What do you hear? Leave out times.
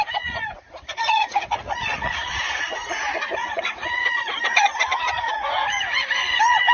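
Many gamefowl roosters crowing over and over from nearby pens, their calls overlapping one another, with clucking in between.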